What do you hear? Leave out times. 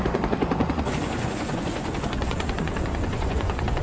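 Bell UH-1 "Huey" helicopter rotor blades chopping rhythmically over a deep engine rumble.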